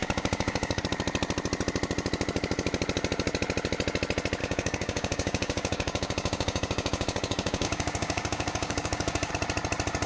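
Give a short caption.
Single-cylinder stationary diesel engine running steadily with an even, rapid knock of its firing strokes, belt-driving an irrigation water pump.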